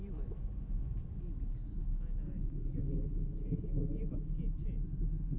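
Wind buffeting the microphone of a parasail rig in flight, a steady low rumble, with faint voices talking underneath.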